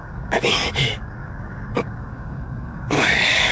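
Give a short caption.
A man's wordless breathy vocal sounds: a few short huffs.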